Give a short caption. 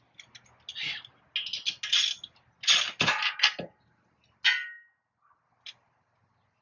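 Metal clinking and scraping as hand tools and parts knock against a Honda Pilot's front hub and drilled brake rotor.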